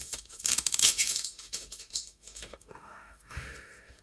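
Crinkling and rustling of a foil booster-pack wrapper and a stack of trading cards being handled, busiest and loudest in the first second and a half, then fading to quieter rustles.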